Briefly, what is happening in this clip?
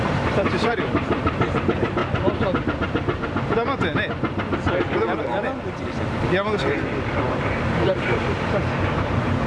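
Cargo ship's diesel engine running steadily, a low hum with a busy rattling clatter over it.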